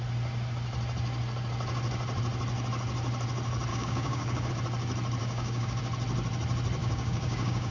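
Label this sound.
lathe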